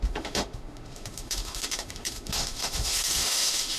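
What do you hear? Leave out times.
Handling noise on a tabletop: scattered clicks and knocks as a plastic card slab and a cardboard card box are moved and opened.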